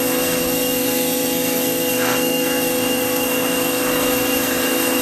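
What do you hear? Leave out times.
Pressure washer spraying a cast iron skillet to strip rust and old seasoning.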